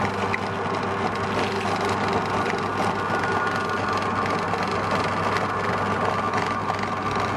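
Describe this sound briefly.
Motor-driven meat grinder running steadily with a low hum, its auger crushing green bell peppers pressed down the hopper with a wooden pusher, with scattered small crackles throughout.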